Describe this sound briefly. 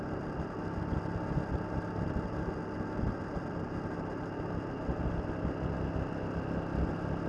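Suzuki DL650 V-Strom's V-twin engine running on the move, heard from a camera mounted on the motorcycle, over a steady rush of wind and road noise.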